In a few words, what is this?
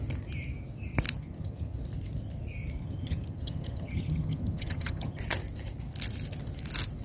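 candy wrapper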